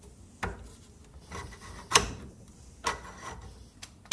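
A few faint, light knocks and clicks, the loudest about two seconds in, as a soft annealed copper pipe shell is turned and slid by hand on a round buck held in a vise.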